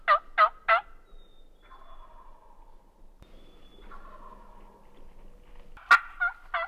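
Turkey calling: a quick run of sharp yelps, each note falling in pitch, then softer drawn-out falling notes, then another run of sharp yelps about five and a half seconds in.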